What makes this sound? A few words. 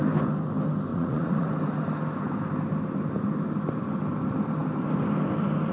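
helicopter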